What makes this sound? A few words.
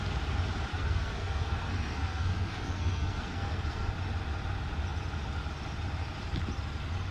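diesel train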